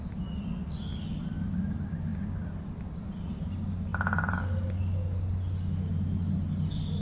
Woodpecker, Plane, Train - Ccpperas Bay